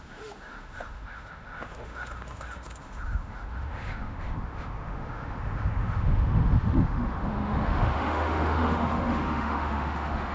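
Wind buffeting the microphone, building about halfway in to a loud low rumble with gusty rushing. Early on, a rapid series of short calls, about three or four a second, sounds over it.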